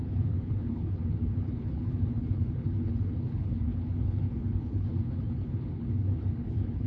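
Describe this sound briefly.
A Caframo overhead stirrer, used as a high shear mixer, runs at speed, set up to 2500 RPM while it mixes an additive into asphalt binder.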